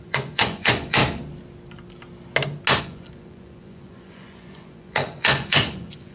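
Hammer tapping a non-marring punch to drive an XS Big Dot front night sight sideways into the dovetail of a SIG P320 slide: sharp metallic taps in three short runs, four, then two, then three.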